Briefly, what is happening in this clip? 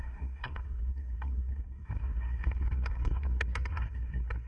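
Mountain bike rolling fast along a dirt trail, picked up by a camera on the ride: a heavy low rumble of wind buffeting the microphone and trail vibration, with frequent clicks and knocks from bumps and rattling parts.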